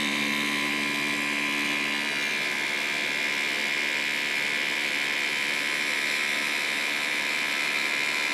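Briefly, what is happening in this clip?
Weber E-Force 2 battery-powered drive unit on an RSU 200 hydraulic rescue cutter running.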